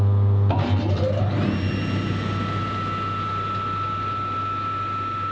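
Table saw ripping an oak board: the motor's low hum runs throughout, and about a second in the blade bites into the wood. From then on a steady high whine from the cut sits over the hum.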